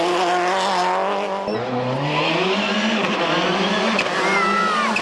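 Subaru Impreza rally car's turbocharged flat-four engine revving hard, its pitch climbing and dropping back at each gear change. A brief high tyre squeal comes near the end.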